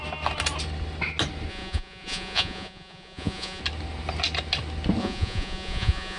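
Scattered sharp metallic clicks and clinks from a T-wrench on the bar nuts and the saw chain being handled while the chain tension is set on a new Salem Master 6220G chainsaw, its engine not running.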